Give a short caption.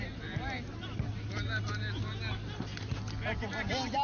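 Players' distant shouts and calls on a grass soccer pitch over a steady low hum, with a few sharp thuds of a soccer ball being kicked.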